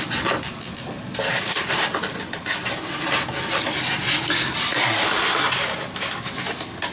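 Small clicks and rubbing from hands handling a foam RC model jet's tail fin and rudder. There is a louder rub about four and a half seconds in and a quick run of clicks near the end.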